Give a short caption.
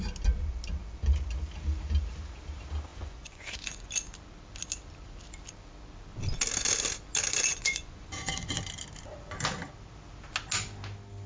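Small rusty steel parts clinking and rattling against each other and a wire mesh basket as they are handled, a run of light metallic clicks.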